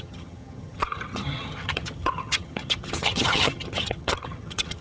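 Pickleball rally: paddles striking a hard plastic pickleball with sharp pops, the serve about a second in, followed by three more hits roughly a second apart.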